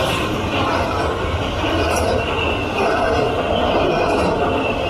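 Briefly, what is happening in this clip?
Double-stack container freight train rolling past, with a steady rumble and clatter of wheels on rail.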